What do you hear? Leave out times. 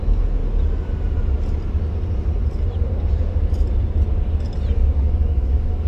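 Steady low rumble of city street traffic.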